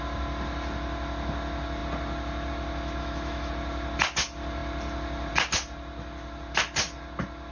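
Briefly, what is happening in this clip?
Pneumatic nail gun firing into knotty pine wall boards.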